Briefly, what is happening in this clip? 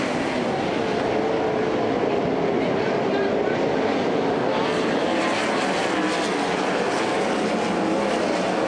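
A pack of winged dirt-track race cars racing around the oval, their engines loud and continuous, with the pitch wavering as the cars pass.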